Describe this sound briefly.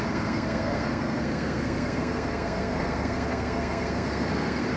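Loud, steady drone of running diesel machinery in a ship's engine room.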